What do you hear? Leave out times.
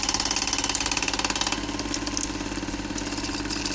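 Film projector running: a rapid, even clatter of the film mechanism over a steady motor hum.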